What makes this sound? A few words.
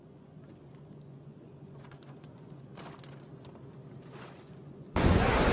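wind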